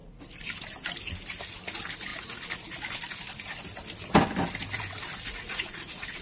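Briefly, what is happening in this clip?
Hands scrubbing lemons in a stainless steel bowl of water.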